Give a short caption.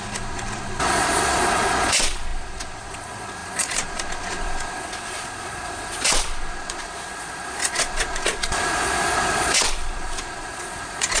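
AGT Vulcan 3 .22 PCP air rifle firing 34-grain flat-base slugs.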